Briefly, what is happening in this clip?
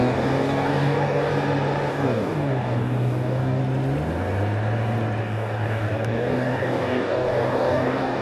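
Small jet boat's engine running at speed, a steady drone that slowly grows fainter.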